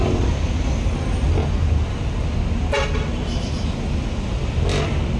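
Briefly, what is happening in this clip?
Busy street traffic with buses running close by.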